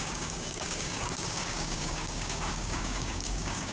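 Barbecue grilling over glowing charcoal: a steady sizzling hiss with a few sharp crackles and pops from the embers, the loudest about a second in.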